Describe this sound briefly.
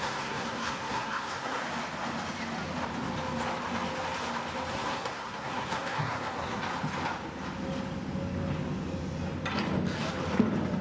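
Komatsu excavator engine running with a steady whine while its arm crunches and clatters through the wreckage of a timber and concrete building.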